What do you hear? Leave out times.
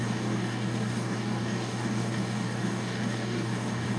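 Metal lathe running steadily at speed, giving an even, unchanging hum from its motor and drive.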